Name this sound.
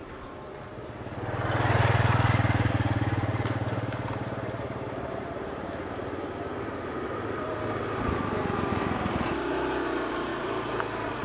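motor scooter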